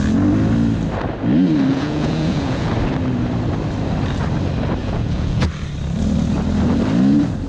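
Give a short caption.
KTM 250 EXC-F single-cylinder four-stroke enduro engine running under way, its pitch rising and falling as the throttle is worked.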